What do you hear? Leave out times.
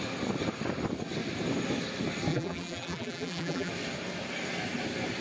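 Engines of fishing boats running as the boats motor out of harbour, a steady low drone.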